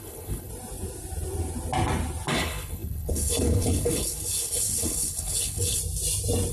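Wooden spatula stirring and scraping fried chapati pieces around an aluminium kadai, with two sharp knocks about two seconds in, then continual scraping and clatter.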